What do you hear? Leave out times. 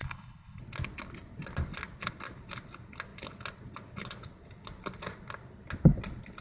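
African pygmy hedgehog crunching dry kibble pellets: rapid, crisp, irregular clicks in bursts.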